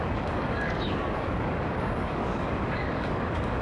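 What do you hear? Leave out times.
Birds chirping briefly several times over a steady outdoor rushing noise.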